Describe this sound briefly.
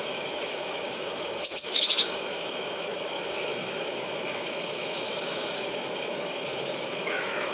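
Small songbirds chirping and trilling, with a run of rapid repeated notes: the birdsong of a bird video made for cats to watch.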